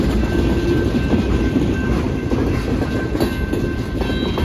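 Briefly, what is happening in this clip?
Loaded rock hopper cars of a freight train rolling past at a grade crossing: a steady heavy rumble with wheels clacking over the rail joints, and a faint thin high tone above it.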